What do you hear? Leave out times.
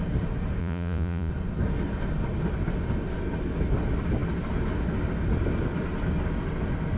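Freight cars (tank cars and covered hoppers) rolling past at a grade crossing: a steady rumble and clatter of steel wheels on the rails.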